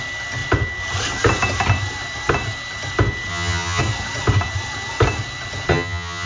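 Cordless drill spinning a Briggs & Stratton lawn-tractor engine over by its flywheel, the drill motor whining steadily. A regular click about every three-quarters of a second comes from the engine as it turns, its crankcase open to check the camshaft and valve timing.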